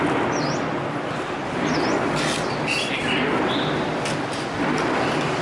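A small product box being opened and its packaging handled: rustling with a few sharp clicks, and a few short high bird chirps in the background.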